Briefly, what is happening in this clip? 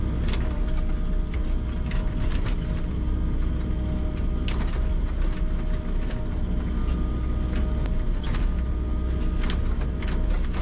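Volvo excavator heard from inside the cab: the engine and hydraulics run steadily while the hydraulic breaker hammers concrete piles, with frequent irregular sharp knocks and cracks of steel on concrete.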